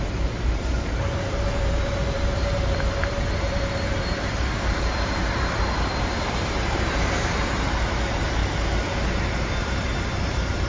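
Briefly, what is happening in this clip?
City street traffic: a steady low rumble of passing cars and buses.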